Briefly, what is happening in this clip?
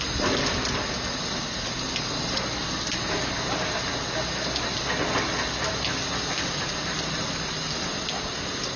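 Steam tank locomotive standing at a water column while taking water: a steady hiss, with scattered sharp clicks and knocks.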